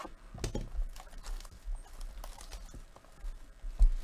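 A cardboard trading-card hobby box being handled and opened by hand: an irregular run of scrapes, taps and rustles of cardboard.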